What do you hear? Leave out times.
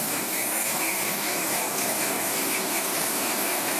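Tractor-driven bajra (pearl millet) thresher running steadily under load, with its threshing drum, belts and pulleys making a continuous loud mechanical din over the tractor engine.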